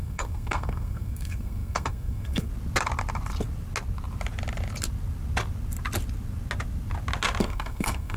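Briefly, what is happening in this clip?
Small glass nail polish bottles being lifted off a glass dish and set down on a hard surface, giving a string of irregular sharp clicks and taps over a steady low hum.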